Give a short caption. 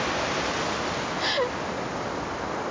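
Steady rush of surf.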